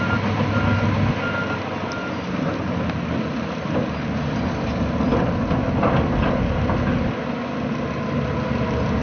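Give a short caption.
Diesel engines of a bulldozer, wheel loader and dump trucks running at a fill site.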